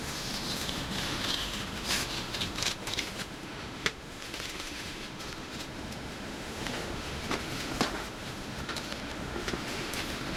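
Irregular crackling and ticking of a wood fire burning in a Solo Stove, mixed with a kitchen knife scraping and tapping on a stainless steel tabletop as flounder fillets are skinned and sliced.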